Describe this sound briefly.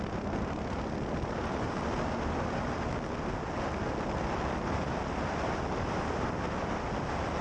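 Heavy wind buffeting on a helmet-mounted camera at riding speed, over the steady running of a Yamaha XT660X supermoto's single-cylinder four-stroke engine with a modified stock exhaust.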